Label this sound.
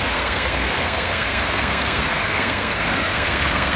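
fountain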